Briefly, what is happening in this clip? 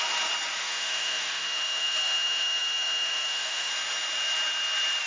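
Vacuum-cleaner universal motor running on ceramic ball bearings.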